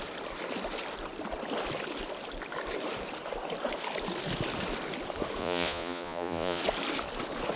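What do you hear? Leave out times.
River current rushing and splashing close by, a steady noisy wash that swells and eases.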